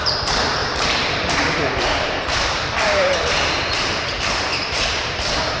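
Sports-hall ambience during a volleyball match: a steady rhythmic thumping about three times a second over general hall noise and voices, with a short high tone about a third of a second in.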